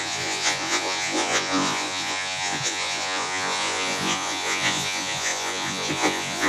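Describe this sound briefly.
A crowd of koi thrashing and splashing at the water's surface as they feed, with many quick irregular splashes and smacks of mouths and fins over a constant wash of churned water.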